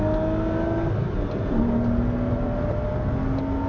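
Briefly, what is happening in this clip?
Porsche 986 Boxster S flat-six engine heard from inside the race car's cabin, pulling hard with its pitch rising through the gears and dropping back at each upshift.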